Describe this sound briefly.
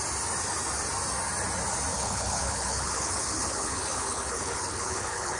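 Steady in-flight cabin noise of a Boeing 757 heard inside its lavatory: a continuous deep rumble with airflow hiss over it.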